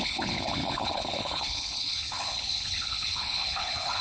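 Water from a garden hose being forced through a small funnel into an old propane tank's open valve, running steadily, filling the tank to push out leftover propane. A little under two seconds in, the sound thins and turns hissier.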